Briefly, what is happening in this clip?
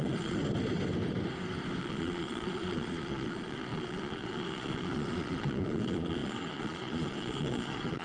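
Kubota M6040SU tractor's diesel engine running steadily as the tractor works through deep mud ruts in a paddy field. The noise swells louder a few times along the way.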